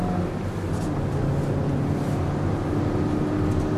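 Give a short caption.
Mini Cooper's four-cylinder engine heard from inside the cabin under way, holding steady revs.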